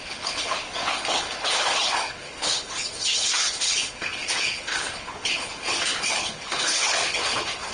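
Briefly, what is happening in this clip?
Bichon Frisé puppies playing on a towel over a wooden floor.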